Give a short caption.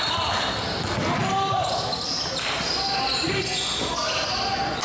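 Basketball being dribbled on a hardwood gym floor during live play, under constant indistinct voices of players and spectators echoing in a large hall.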